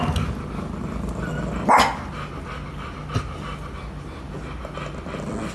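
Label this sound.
puppy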